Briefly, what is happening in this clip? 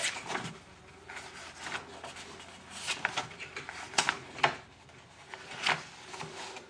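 Paper rustling as the pages of an instruction manual are handled and turned.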